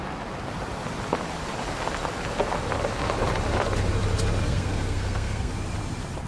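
Toyota car pulling up with its engine running and tyres crackling over the ground, growing louder through the middle and easing off near the end.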